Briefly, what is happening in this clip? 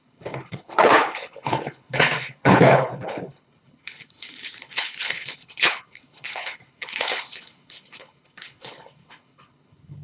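Packaging being torn open and handled as hockey card blaster boxes and packs are opened: crinkling and tearing of pack wrappers and cardboard, plus cards being shuffled.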